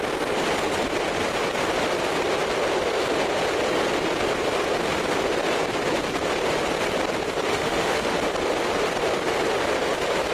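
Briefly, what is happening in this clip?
Motorcycle ridden at speed on a road.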